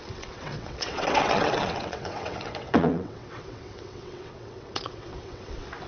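Sliding glass patio door rolling along its track for about two seconds, then shutting against the frame with a sharp knock, followed by a light click a couple of seconds later.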